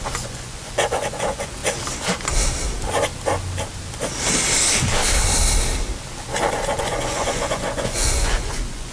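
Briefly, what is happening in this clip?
Fountain pen with a medium nib ground to a cursive italic, writing cursive letters and loops on paper: faint, irregular scratching strokes, with a few louder swishes.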